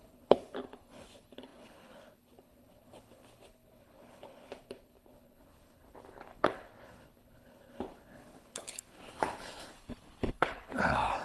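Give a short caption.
A tight mountain-bike tire bead being worked onto the rim by hand over a CushCore foam insert: rubber rubbing and creaking against the rim, with scattered sharp snaps and clicks as the bead is forced over.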